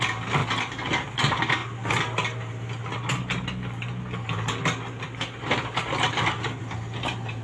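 Diesel engine of a Komatsu PC75UU mini excavator running steadily, with many irregular sharp metallic clinks and knocks over it.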